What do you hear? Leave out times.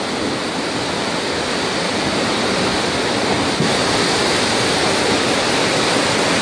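Heavy cyclone-driven surf breaking against the shore and over a concrete jetty, with wind on the microphone.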